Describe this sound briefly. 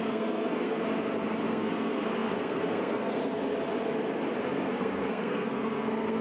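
York centrifugal chiller running: a loud, steady machine hum with several steady tones over a broad rush of noise.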